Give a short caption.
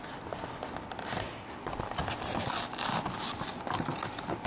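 Clear plastic packaging and cardboard box crinkling and crackling as a plastic pencil box is pulled out.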